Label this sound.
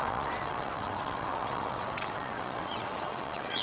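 cricket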